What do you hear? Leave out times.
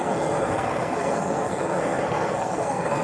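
Gas blowtorch flame burning steadily with an even roar, played onto a copper cone to melt out the lead former beneath it.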